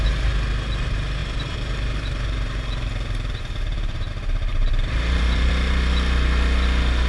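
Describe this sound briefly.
Adly Hurricane 320 quad's engine running while riding, at a mostly steady pace. Its note rises and falls a few times with the throttle.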